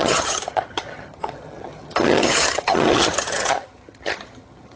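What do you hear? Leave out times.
A choked Poulan 38cc two-stroke chainsaw being pull-started.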